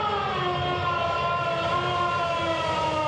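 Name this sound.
siren tone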